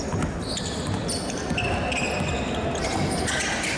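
Basketball being dribbled on a hardwood gym floor, with sneakers squeaking on the court in short high squeals. The sound rings with the echo of a large hall.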